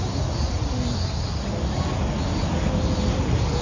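Steady outdoor background noise: a low rumble with a faint high hiss over it and faint far-off voices now and then.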